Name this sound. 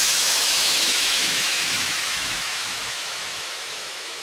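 noise sweep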